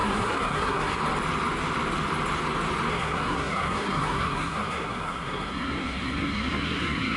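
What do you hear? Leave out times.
A Lastochka ES1P electric train towed by a TEP70BS diesel locomotive rolls past, wheels clattering on the rails.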